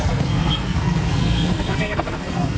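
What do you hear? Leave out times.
Wind buffeting the microphone of a rider on a moving scooter, over the engine and road noise of scooters and cars in traffic.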